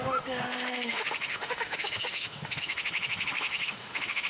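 Baby raccoon kits, still blind, crying and chattering: a drawn-out pitched cry for about the first second, then three bursts of rapid, high-pitched chattering.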